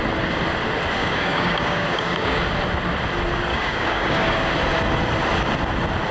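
Water rushing along the hull of a Mini 6.50 sailboat under way, with wind buffeting the microphone.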